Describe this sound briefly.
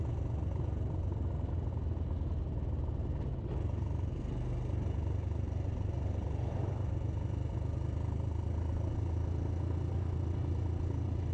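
ATV engine running steadily at an even pitch.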